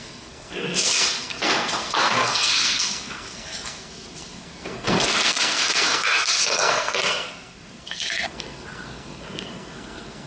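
A drink being poured into a glass in bursts, with a sharp knock about halfway through and a quick run of clinks after it.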